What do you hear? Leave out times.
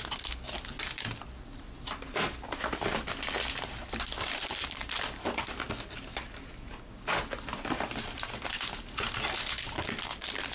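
Foil trading-card pack wrappers crinkling and cardboard card boxes being opened and handled: a run of irregular crackles and taps.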